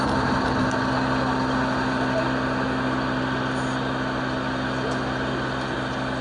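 Steady low machine hum with several constant tones over a steady background hiss.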